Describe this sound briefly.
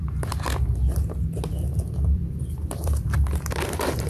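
Irregular crinkling and crackling as a monkey in a disposable diaper shifts and climbs about on a bench.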